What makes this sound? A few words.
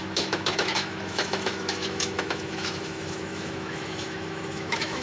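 clicks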